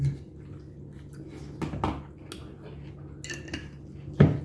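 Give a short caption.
Light clinks and taps of a glass hot sauce bottle being shaken over a glass salad bowl.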